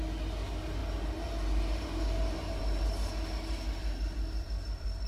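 BNSF diesel locomotives at the tail of a loaded coal train passing close by. Their engines run with a low rumble over the rolling of wheels on rail, loudest about two seconds in, then easing slightly as the train moves off.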